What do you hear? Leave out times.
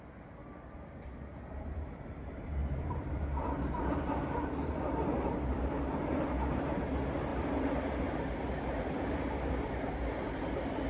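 Two Barcelona Metro Line 1 trains, an S6000 and an S4000, running past each other on the tracks below.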